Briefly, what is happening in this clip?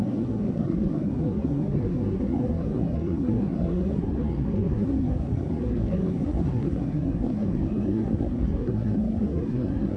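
Cabin noise inside a Boeing 737-500, heard from a window seat over the wing: a steady, loud rumble from its CFM56-3 turbofan engines and airflow as the jet moves along the ground.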